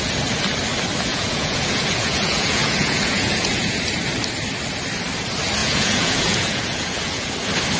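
Steady, loud rushing noise of heavy rain and fast-flowing floodwater.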